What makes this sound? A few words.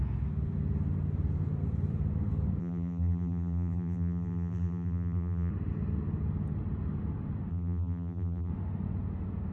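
vehicle engine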